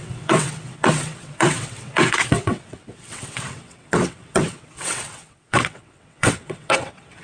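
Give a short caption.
A blade chopping at bamboo poles.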